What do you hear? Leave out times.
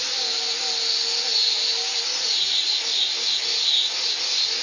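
Rotary wire brush on a power tool scrubbing rust off a steel hatchet head: a steady hissing scrape over a wavering motor whine, broken by a few short silent gaps.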